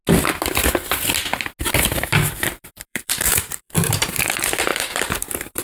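Clear plastic packaging bag crinkling as it is handled and pulled off a part, in quick irregular crackles with a few brief pauses.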